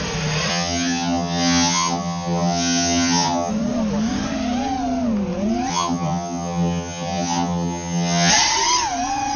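A 6S FPV freestyle quadcopter's motors and propellers whining during freestyle flight. The pitch swoops up and down again and again as the throttle is punched and chopped, with a higher, steadier whine near the end.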